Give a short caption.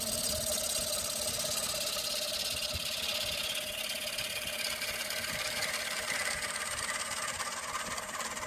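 Gouge cutting into a spinning wood blank on a motor-driven lathe: a rasping, hissing cut over the steady hum of the lathe motor.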